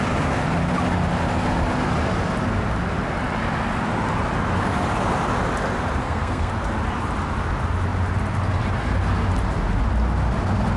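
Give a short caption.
Road traffic on a city street.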